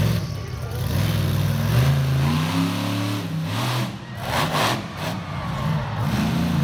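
Monster truck engine revving hard, its pitch climbing and falling several times as the truck drives its freestyle run. About four seconds in come two sharp bursts of noise.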